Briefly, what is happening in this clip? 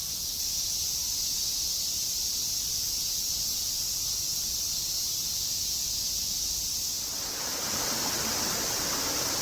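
Dense, continuous chorus of cicadas: a steady, high shrill hiss with no breaks, shifting in character a few times.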